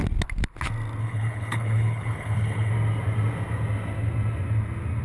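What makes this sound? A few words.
car engine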